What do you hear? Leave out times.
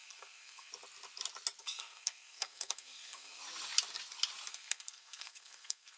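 Irregular small metallic clicks, clinks and taps from hand tools and the parts of an oil rain lamp's metal base being handled and worked loose, with a few sharper knocks along the way.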